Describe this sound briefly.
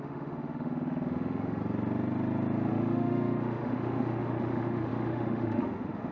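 Honda CB500F's 471 cc parallel-twin engine heard from the rider's seat on the move.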